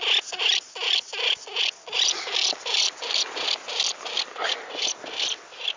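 Norway lemming giving a rapid series of short, harsh squeaking calls, about three a second. They are loudest in the first two seconds, then come shorter and fainter. These are the alarm and threat calls of a frightened lemming facing an intruder.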